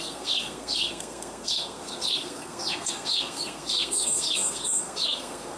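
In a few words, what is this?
songbird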